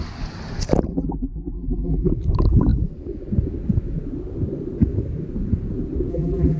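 Water splashing with a hiss as an action camera breaks the surface of a hatchery raceway. After a sharp click about a second in, the camera goes under and the sound turns to a muffled underwater rumble with bubbling and small knocks.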